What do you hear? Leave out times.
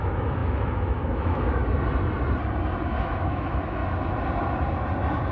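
An airplane flying overhead.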